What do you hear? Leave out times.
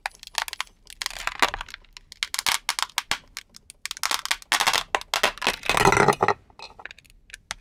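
Hook-and-loop (velcro) fastener ripping as toy plastic fruits are cut apart with a knife and pulled off a velcro catch disc: runs of short crackling rips, with several longer tearing stretches.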